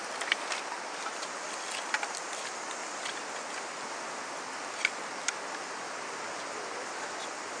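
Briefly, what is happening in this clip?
Steady rushing of flowing stream water, with scattered sharp clicks and crackles throughout.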